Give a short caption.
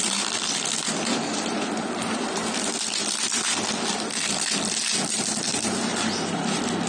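Dried ridge gourd being cracked and torn apart by hand: the dry shell crackles and crunches, with seeds and bits of shell dropping onto a hard floor, in many small clicks.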